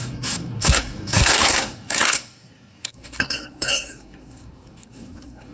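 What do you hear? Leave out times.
Cordless impact driver run in short bursts, tightening the front suspension and shock bolts on a lowered ATV. The bursts come in several runs, with a steady hum from the tool between some of them.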